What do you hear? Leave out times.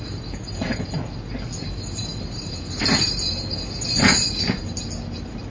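A poodle nosing and pushing a clam-shell treat toy across carpet, with the toys and treats inside it.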